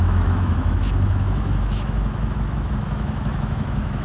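A steady low engine rumble from a motor vehicle or machine running nearby, strongest in the first second and a half and then easing off, with a few faint light ticks.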